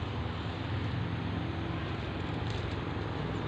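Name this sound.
engine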